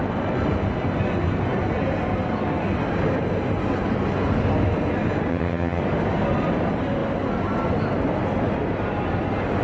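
Steady rumbling background noise with faint murmur of voices; no drum strokes are heard.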